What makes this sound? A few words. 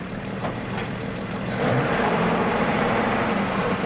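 pickup truck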